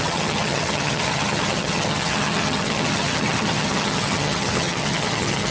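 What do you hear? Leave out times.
Supercharged 500-cubic-inch nitromethane-burning Top Fuel Hemi engine running in a pit warm-up, very loud.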